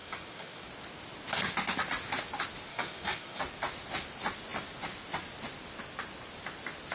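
Young common gull's feet clicking on a hard floor as it walks: a sharp click about a second in, a quick run of clicks, then slower, steady clicks about three a second that fade out.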